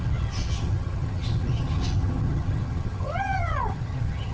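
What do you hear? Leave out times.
Soft clicks and scratching from fingers working a plastic toy.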